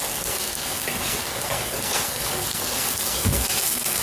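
Potato fries and buttered burger buns sizzling in hot fat in two pans, a steady crackling hiss. There are two short soft knocks in the pan near the end as the buns are handled.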